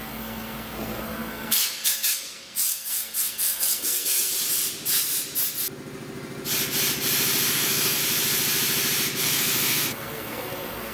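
Compressed-air blowgun blowing out a car's front sunroof drain: a quick series of short hissing blasts, then one long steady blast of a few seconds with a low fluttering buzz under it as the air forces through the drain tube.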